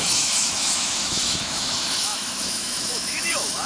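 Helicopter running on the ground: a loud, steady rotor and engine noise.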